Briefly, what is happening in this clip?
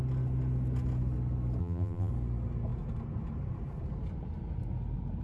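Car engine and tyre rumble heard from inside the cabin while driving.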